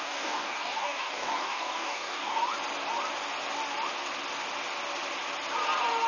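A king penguin starting its wavering, trumpeting call about five and a half seconds in, over the steady rush of water. Before it comes a run of about eight short, quick rising chirps.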